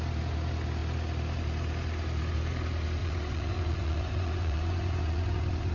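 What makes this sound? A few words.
motorcycle engine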